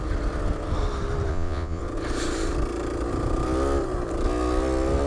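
A 1990 Kawasaki KDX125 two-stroke single-cylinder dirt bike engine running under way. Its pitch drops about one and a half seconds in, then climbs sharply as it is revved about three and a half seconds in and again near the end, with wind rumble on the microphone.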